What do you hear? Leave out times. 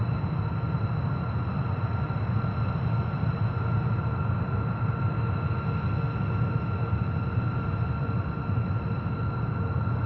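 B-2 Spirit stealth bomber's four General Electric F118 turbofan engines running at low power as it taxis: a steady high whine over a low rumble.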